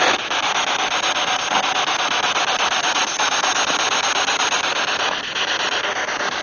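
Spirit box sweeping through radio stations: a steady hiss of static chopped into rapid, evenly spaced pulses.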